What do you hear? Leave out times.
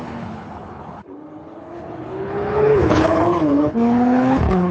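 Porsche 911 GT3 (992) naturally aspirated 4.0-litre six-cylinder boxer engine being driven hard. The revs climb and drop again and again through gear changes.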